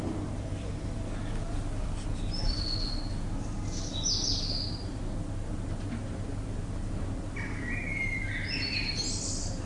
Eguisheim, Place de l'Eglise, Frankreich - Church's place
Ambience in a quiet place in a quiet village: Some birds, some voices, traffic noise in the distance.